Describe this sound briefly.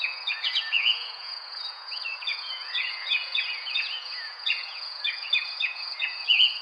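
Many small birds chirping and singing in quick, overlapping short calls over a steady background hiss with a thin, steady high-pitched drone.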